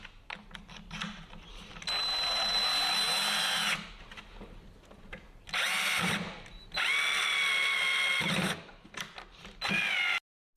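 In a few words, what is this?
power drill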